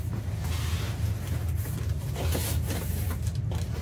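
Cardboard boxes and packing being handled and rummaged in a shipping carton: scattered short knocks, scrapes and rustles as small boxed kits are lifted out, over a steady low hum.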